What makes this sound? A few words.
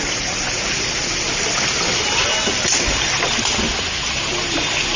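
vehicle horn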